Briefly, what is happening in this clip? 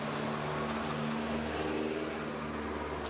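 A motor vehicle engine running close by, its pitch shifting up and down in steps, over street noise.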